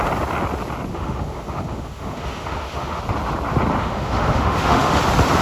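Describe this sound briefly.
Wind buffeting the microphone over surf breaking and washing onto a rocky shore.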